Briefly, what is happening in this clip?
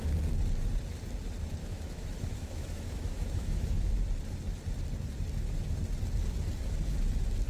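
Steady low rumble of road traffic, with an even hiss above it.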